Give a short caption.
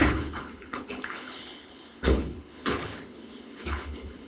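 Footsteps on a debris-strewn cellar floor.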